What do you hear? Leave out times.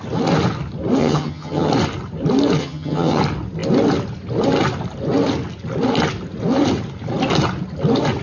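Brastemp BWH15 top-load washing machine agitating a load of jeans and sweatshirts in soapy water.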